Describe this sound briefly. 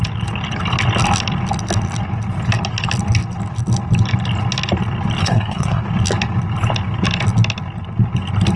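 Fat bike rolling over a snowy singletrack: a steady low rumble from the wide tyres on snow, with the chain and bike rattling and clicking over bumps.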